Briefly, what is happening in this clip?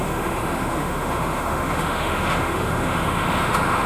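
New Holland CR9040 combine harvester running at a distance: a steady low engine hum under a continuous machinery rumble.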